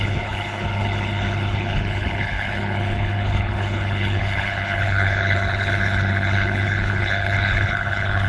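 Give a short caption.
Ford farm tractor's diesel engine running steadily under load while pulling a rotary tiller through a flooded rice paddy.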